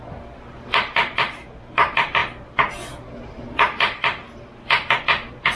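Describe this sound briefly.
Kitchen knife slicing mushrooms on a wooden cutting board: quick runs of three to five sharp knocks as the blade hits the board, with short pauses between runs.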